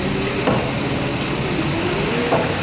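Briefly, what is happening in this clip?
Diesel engine of a JCB telehandler running under load, its revs rising and falling as the machine climbs loading ramps onto a flatbed truck. There are several sharp knocks.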